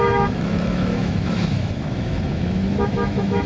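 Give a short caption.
A vehicle horn honking.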